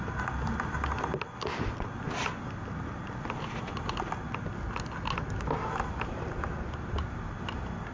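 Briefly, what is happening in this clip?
Pet mice nibbling a corn-and-seed treat stick and shuffling in hay bedding: many small, fine clicks and crackles.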